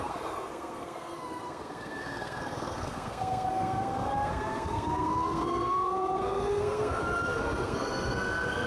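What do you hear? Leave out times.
A vehicle's engine running on the move.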